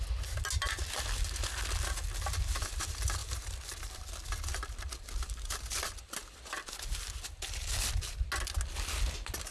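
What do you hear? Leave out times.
Metal camp cookware handled on a folding aluminium table: a pot and its lid clinking and knocking, with scrapes, in irregular clusters of sharp hits.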